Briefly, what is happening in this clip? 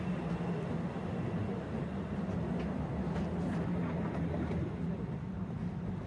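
Postojna Cave's narrow-gauge open-carriage train running along its track through a narrow rock tunnel: a steady low rumble of wheels and drive.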